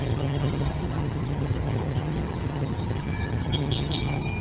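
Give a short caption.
Steady rumble of heavy road traffic, cars, vans and buses on a congested main road.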